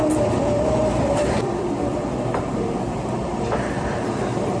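Metal spoon striking a metal bowl: a sharp clink with a brief ringing tone at the start, then a few lighter clinks of cutlery over steady background noise.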